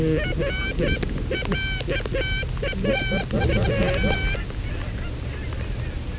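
Canada geese honking: many short honks in quick succession, stopping about four and a half seconds in.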